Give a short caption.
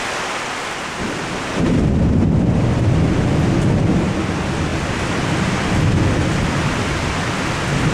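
Steady heavy rain falling on leafy trees.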